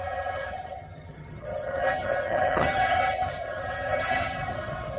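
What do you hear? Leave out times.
Steam whistle of the narrow-gauge steam locomotive Judy K blowing two long chord blasts.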